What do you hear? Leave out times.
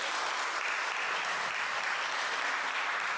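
Audience applauding.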